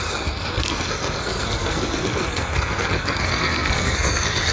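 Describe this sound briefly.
Two stock Tamiya Grasshopper RC buggies driving on a dirt track: their small brushed 380 electric motors and gears running, with tyres on dirt and gravel.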